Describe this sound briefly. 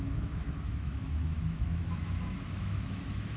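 Wind buffeting the microphone as a low, uneven rumble.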